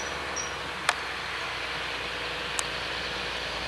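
Claas Xerion 3300 tractor running steadily under load as it pulls a Köckerling cultivator through the ground, with two short sharp clicks, about a second in and near three seconds in.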